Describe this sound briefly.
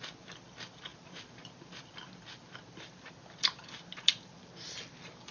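Close-up chewing and crunching of salad, with many sharp clicks of a fork against a glass bowl.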